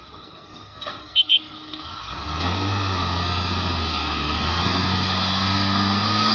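Heavy diesel engine of the mine's earthmoving equipment: two short sharp knocks about a second in, then the engine revs up about two seconds in, its pitch rising slightly, and runs loud and steady.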